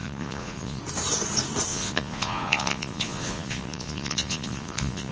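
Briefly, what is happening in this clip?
A metal spoon scraping and clicking against the inside of a cooked beef bone as the marrow is scooped out, in a run of short, irregular clicks.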